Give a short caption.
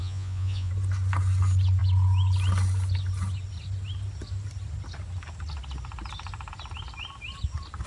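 Birds chirping over and over.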